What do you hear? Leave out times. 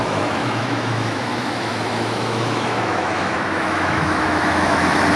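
Classic cars driving past one after another, several in turn, each engine swelling and fading as it goes by, with pitch rising and dropping through the gears.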